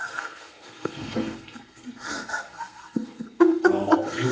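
A man laughing: soft chuckles at first, growing louder about three and a half seconds in.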